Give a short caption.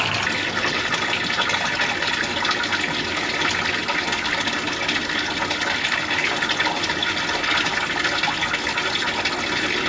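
Water from a garden pond fountain's spout pouring in a stream and splashing steadily into the pond.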